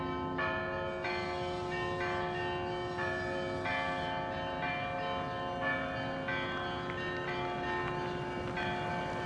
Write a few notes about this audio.
Easter, Church Bells, Grinder, Street